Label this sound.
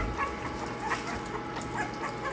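puppy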